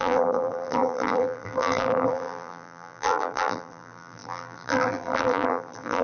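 A screwdriver and the sheet-metal RTD probe cover clinking and knocking against the steel inside of a pellet grill as the cover's screws are taken out, in short irregular strikes.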